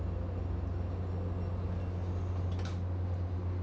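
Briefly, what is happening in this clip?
Diesel commuter train: its engine drones steadily and low, with a faint high whine.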